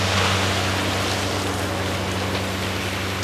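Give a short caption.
Heavy diesel engines of a Cat 395 excavator and a Cat 775G haul truck running steadily.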